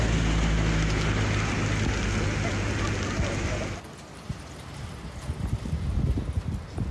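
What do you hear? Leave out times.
Heavy rain pouring onto a wet street, a dense steady hiss.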